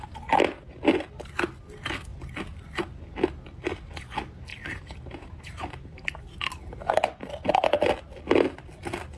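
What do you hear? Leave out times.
A person biting and chewing carbonated ice close to the microphone.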